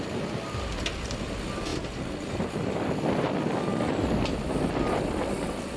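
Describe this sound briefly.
Heavy machinery running.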